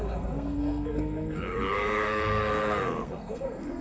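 A cow mooing once: one long call of nearly three seconds that swells and rises in pitch about a second in, then drops away near the end.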